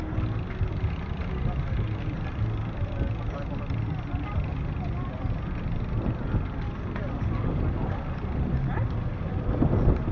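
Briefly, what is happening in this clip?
Ride-along sound of a bicycle rolling in a dense crowd of cyclists: steady wind and rolling noise on the bike-mounted microphone, with indistinct voices of nearby riders.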